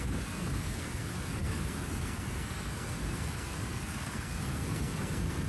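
Thunderstorm: a continuous low rumble of rolling thunder under steady rain.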